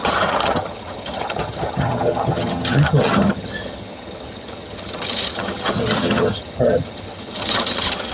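Plastic window-tint film crackling and rustling as it is handled, in several short bursts. A low, wavering pitched sound cuts in twice, each time for about a second.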